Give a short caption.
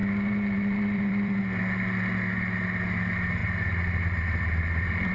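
SYM Quadlander 300 ATV's single-cylinder engine running while riding.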